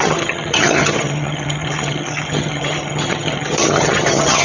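Thick jaggery syrup, nearly cooked down, bubbling in a metal kadai while a metal spoon stirs it, with two sharp knocks of the spoon against the pan, about a second in and near the end.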